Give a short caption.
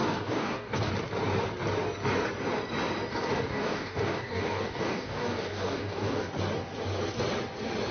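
A plastic trash can pushed and twisted over loose absorbent granules on a concrete floor, grinding and scraping in a steady run of rhythmic strokes.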